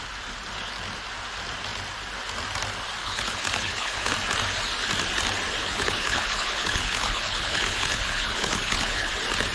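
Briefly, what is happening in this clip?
HO scale model trains rolling along a plastic track viaduct: a steady hissing rush of wheels on rails and running gear.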